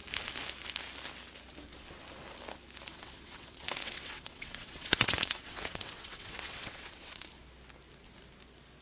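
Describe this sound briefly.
Fresh blocks of BSN gym chalk coated in pigment powder being crushed, making irregular crunching and crumbling, with several sharper, louder crunches among the softer ones.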